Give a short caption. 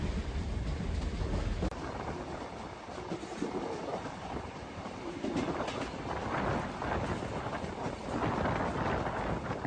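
Passenger coaches of a steam-hauled train rolling along, the wheels clattering over the rails with a steady rush of wind and running noise, heard from an open coach verandah.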